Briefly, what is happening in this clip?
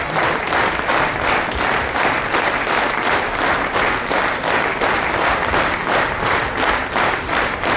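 A large theatre audience applauding.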